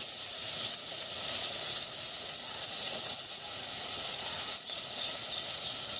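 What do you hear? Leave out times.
Drumstick, brinjal and potato pieces sizzling in hot oil and fried onion-tomato masala in a clay pot, stirred with a spatula that scrapes and clacks against the pot many times.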